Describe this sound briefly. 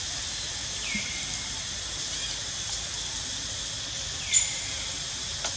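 Steady outdoor insect chirring.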